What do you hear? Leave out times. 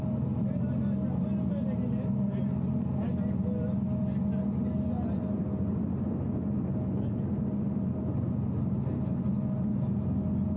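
Steady low rumble of a ship under way, with a constant hum above it.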